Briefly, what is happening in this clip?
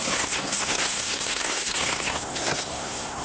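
Body-worn camera microphone outdoors: a steady hiss with many small taps and clinks from the wearer moving.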